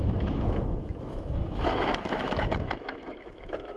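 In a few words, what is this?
grass rustling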